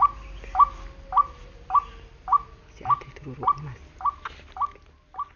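White-breasted waterhen calling: a short, identical note repeated steadily about twice a second, growing fainter toward the end.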